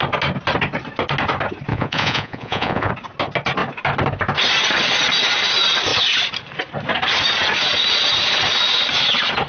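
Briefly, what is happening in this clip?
Hand chisel cutting and prying wood out of a lock mortise in the edge of a wooden door: rapid crackling and scraping of the wood.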